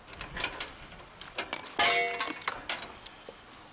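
Metal clinks and knocks as a ratchet tie-down strap holding an engine on a trailer is worked loose, with one loud metallic clang about two seconds in that rings on briefly.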